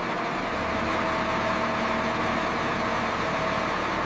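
Steady machine hum with a faint held tone.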